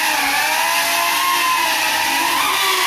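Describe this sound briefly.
Small FPV quadcopter's motors and propellers, flying on broken props.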